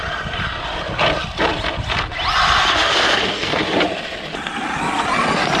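Traxxas Slash 4x4 electric RC truck driving over loose dirt, then hitting the ground hard and tumbling, with several sharp thumps and a loud rush of scattering dirt about two and a half seconds in.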